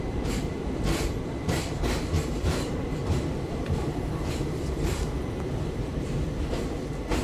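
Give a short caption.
Indian Railways express train pulling out of the station, heard from an open coach doorway: a steady rumble of wheels on the rails, broken by irregular sharp clicks and clacks over rail joints. A faint, steady high whine runs underneath.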